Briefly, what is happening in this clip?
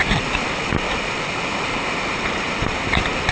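Whitewater rapids of the Secesh River rushing steadily.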